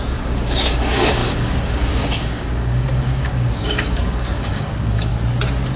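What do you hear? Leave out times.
Jajangmyeon noodles being slurped and stirred with metal chopsticks in an earthenware bowl, with irregular rasping slurps and light clicks of the chopsticks on the bowl, over a steady low hum.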